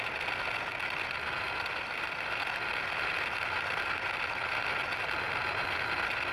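Machine spindle turning a silver-steel gear-cutter blank against a button tool, roughing out the tooth profile: a steady whirring cutting noise. It drops away near the end, leaving a low hum.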